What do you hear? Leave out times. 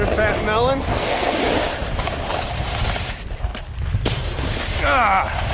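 Wind rushing over a body-mounted action camera's microphone while a snowboard slides and scrapes over slushy spring snow at speed.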